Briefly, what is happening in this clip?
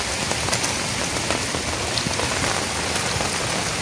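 Steady rain falling on foliage and ground, with scattered sharper drop hits.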